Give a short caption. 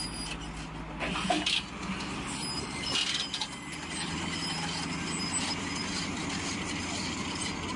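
Heavy diesel engines of a Caterpillar bulldozer and a MAZ truck running steadily during a cable tow.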